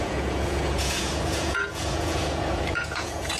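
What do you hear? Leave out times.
Steel tubes and the steel frame of a hand-lever roller tube bender clanking and clinking as the tubes are handled and bent.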